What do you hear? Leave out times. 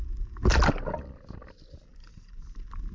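Scuba diver breathing underwater.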